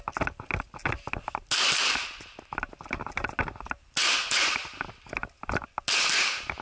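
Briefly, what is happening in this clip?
A 9mm CZ SP-01 Shadow pistol firing a string of shots, many in quick pairs, spread through a moving stage run. Between the shot groups there are quieter clicks and handling noise.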